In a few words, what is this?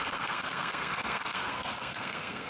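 applause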